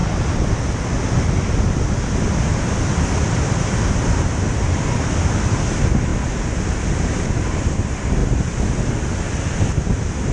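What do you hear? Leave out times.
Wind rushing hard over an action camera's microphone during wingsuit flight: a loud, steady, buffeting rush of air.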